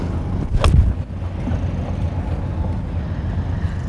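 Golf iron striking a ball off the turf: a single crisp impact just under a second in, with a brief dull thud of the club meeting the ground.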